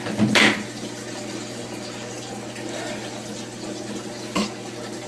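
A loud knock about half a second in and a lighter click about four and a half seconds in, handling noise against the phone held right up to the lizard, over a steady low hum.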